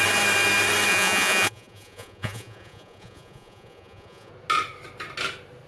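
Panasonic mixer grinder's motor running at full speed, grinding a thick batter, then switched off about one and a half seconds in. It is followed by a few brief clicks and knocks.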